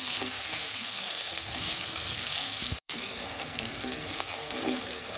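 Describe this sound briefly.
Shredded potatoes, onions and tomato wedges sizzling in hot oil in a non-stick pan while a spatula stirs and scrapes through them, frying the tomatoes soft.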